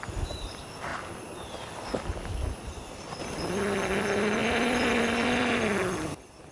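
Water running through a small pipe: at first a faint hiss under chirping insects, then from about halfway a louder rush with a low hum. It stops abruptly near the end.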